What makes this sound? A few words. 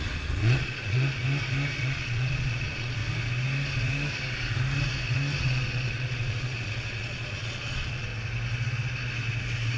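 snowmobile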